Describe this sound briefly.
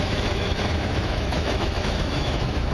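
Freight train of autorack cars rolling past close by: steady rumble of steel wheels on the rails, with faint high wheel squeals now and then.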